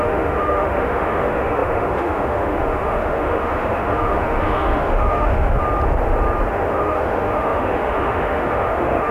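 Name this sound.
reversing alarm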